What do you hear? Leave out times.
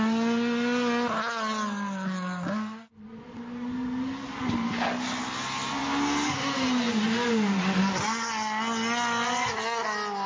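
Rally cars driven hard on a special stage, their engines revving high and dropping back again and again through gear changes and lifts. It comes as three separate passages, each ending in an abrupt cut.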